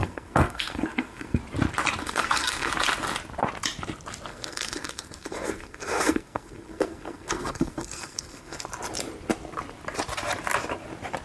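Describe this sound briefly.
Eating sounds: instant cup noodles slurped, kimchi chewed with crisp crunches, and gulps of cold water from a glass bottle.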